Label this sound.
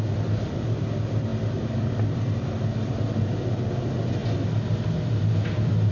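furnace burner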